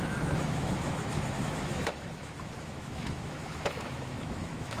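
Stand-up paddleboard being propelled with a pair of pole paddles through calm water, with a few sharp knocks. A steady low hum drops away about two seconds in.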